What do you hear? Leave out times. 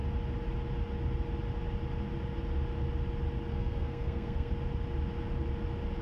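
Cabin noise inside a Japan Airlines Boeing 787-8 taxiing after landing.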